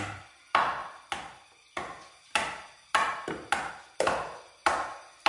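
Knife blades chopping dried herb stems on wooden chopping blocks: about ten sharp chops, roughly two a second.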